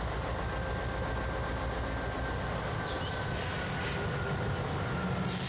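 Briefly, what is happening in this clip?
Norfolk Southern diesel locomotives, six on the head end of a loaded coal train, working under load as they draw steadily closer with a deep, constant engine rumble.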